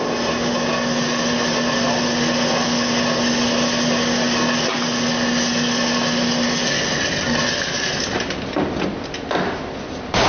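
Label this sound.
target carrier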